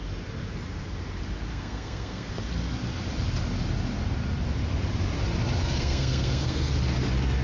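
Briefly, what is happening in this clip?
Street traffic on a wet road: cars and motor scooters passing one after another, tyres hissing on the wet surface over a steady low rumble, with about three louder passes.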